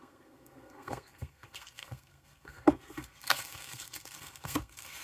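Crinkling and rustling with a few light knocks as a gift is handled and picked up, the loudest crinkle a little past the middle and a sharper knock near the end.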